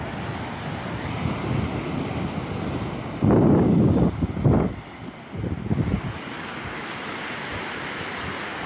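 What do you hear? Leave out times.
Wind buffeting the microphone in repeated loud gusts, over a steady rush of small surf breaking on a sandy beach.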